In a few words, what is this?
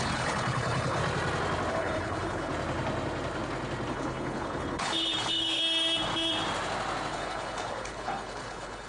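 tractor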